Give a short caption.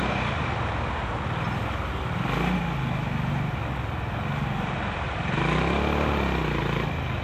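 Honda CB350's single-cylinder engine and exhaust under way, its note climbing and falling as the rider pulls through the gears.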